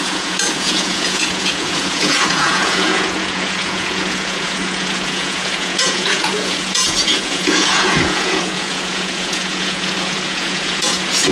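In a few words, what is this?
frying pan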